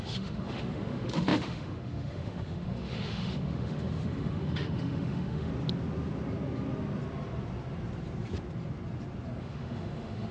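Fillet knife tapping and scraping on a fish-cleaning board as fish is filleted, a few sharp knocks standing out, the loudest about a second in. Under it a steady low rumble.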